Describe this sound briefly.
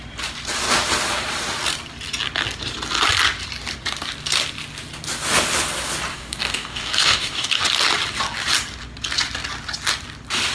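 Fresh collard green leaves crinkling and rustling as they are handled and torn from their stems, in irregular crisp bursts with short pauses.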